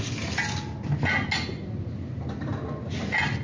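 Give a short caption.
Steel floor jack and its handle being handled: a few sharp metallic clanks and clinks.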